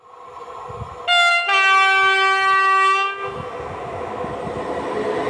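PKP Cargo ET22 electric freight locomotive sounding its two-tone horn, a short high note then a longer low note, as it approaches hauling tank wagons. Afterwards the rumble of the locomotive and wagons rolling past grows louder.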